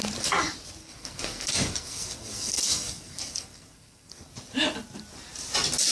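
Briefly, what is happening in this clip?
Wrapping paper being torn and crinkled off a gift box: short scattered rustles.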